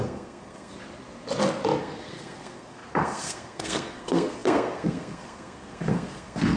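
Hand tools and loose plane parts being set down and shifted on a wooden workbench: about ten short clacks and knocks in small clusters, with quiet between them.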